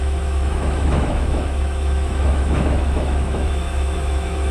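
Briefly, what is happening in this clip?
CNC mill-turn machine shaping (broaching) the square hardy hole in an anvil.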